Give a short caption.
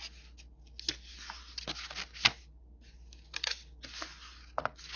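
Thin Bible pages being turned and rustled, a run of irregular papery swishes and crinkles.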